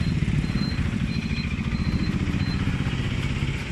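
A small motorcycle engine running close by, with the rapid low pulsing of its firing over general street traffic. A faint high-pitched beep repeats at an even pace through the first part.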